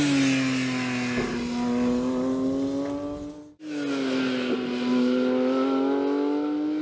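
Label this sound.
sports car engine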